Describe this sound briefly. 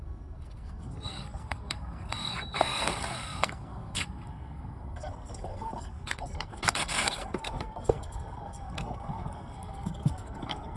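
Irregular clicks, scrapes and knocks of metal parts being handled on a workbench: the armature and brush plate of a Yamaha G29 golf cart's 48-volt brushed DC motor being worked on by hand, over a steady hiss.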